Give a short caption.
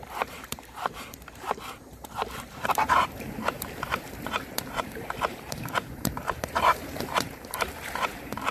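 A knife slicing a leek into rounds on a wooden bowl.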